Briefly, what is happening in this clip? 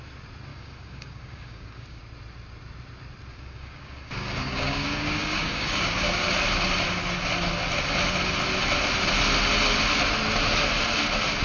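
Snowmobile engine running while the sled rides along a snow trail, its pitch slowly rising and falling with the throttle, over track and wind noise.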